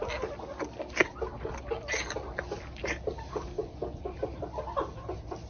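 Alpaca chewing a mouthful of hay close up: irregular crunching clicks, several a second, over a low steady rumble.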